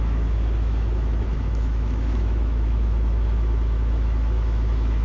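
Fishing boat's engine running steadily underway: a constant low drone under an even rushing noise, with no change in speed.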